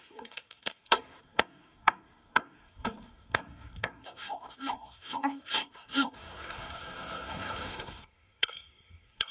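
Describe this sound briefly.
Hand woodworking on timber.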